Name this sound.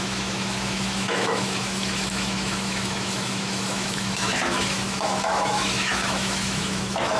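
frying chicken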